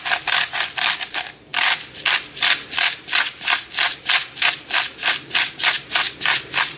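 Salt grinder being twisted over a pot, grinding salt in quick rasping strokes, about three a second, with a short pause just under one and a half seconds in.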